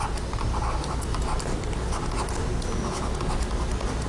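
Stylus writing on a drawing tablet: faint scratching strokes with small ticks as the pen tip moves and lifts.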